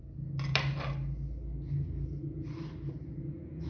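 Handling noises around a wooden mortar: one sharp click about a second in and two fainter knocks near the end, over a steady low hum.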